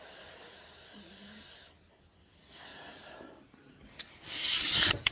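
The chanter's faint breathing between chanted phrases, then a louder rushing breath about four seconds in, followed by several sharp clicks.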